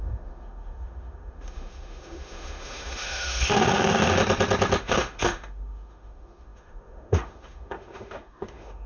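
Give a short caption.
Cordless drill whining up in pitch.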